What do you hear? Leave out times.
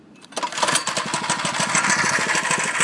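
A mini bike's small 99cc engine being started.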